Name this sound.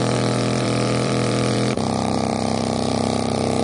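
speaker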